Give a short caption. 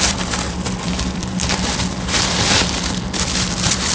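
Bubble wrap being popped by hand.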